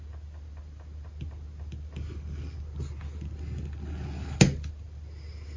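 Edge beveler shaving the edge of a leather strap, faint. Light ticks come at first, then a soft scraping stretch, and one sharp click about four seconds in.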